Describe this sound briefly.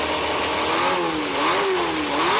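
BRM's 3.0-litre H16 Formula One engine idling steadily.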